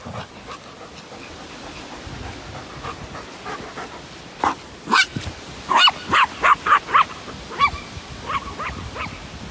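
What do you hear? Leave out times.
Small dog barking in sharp, high-pitched yaps.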